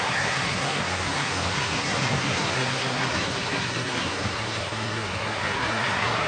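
Heavy haulage truck engine running steadily, a low drone with tyre and road noise over it as the loaded low-loader rolls past.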